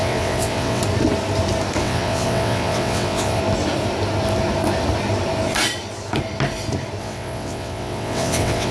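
Scissors snipping through a micro servo's three-wire lead: one sharp snip about five and a half seconds in, followed by two lighter clicks soon after. A steady hum and small handling clicks sit underneath.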